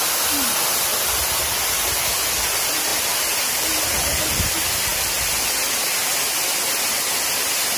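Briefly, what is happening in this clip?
Steady rushing of falling water from a waterfall, with a few low rumbles on the microphone.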